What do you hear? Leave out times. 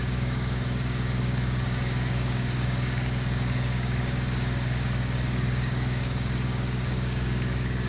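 Portable trash pump's small engine running steadily at a constant speed.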